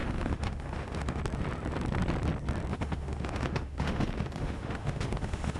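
Wind buffeting the microphone on a boat at sea: a steady, gusty rumble.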